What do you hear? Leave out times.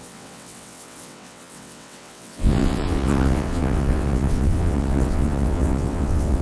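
Heavy rain falling steadily.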